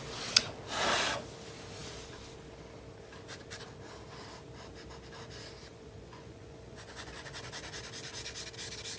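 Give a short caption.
Charcoal rubbed and scraped across drawing paper by hand, faint scratchy strokes that come and go.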